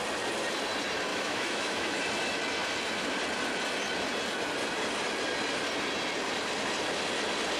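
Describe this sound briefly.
Freight train cars rolling steadily past at close range: a continuous rumble and rattle of steel wheels on rail, with a thin high wheel squeal over it.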